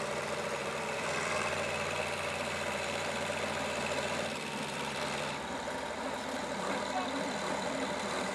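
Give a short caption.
Diesel engines of a Bizon combine harvester bogged in mud, with a tractor alongside, running at a fast even idle.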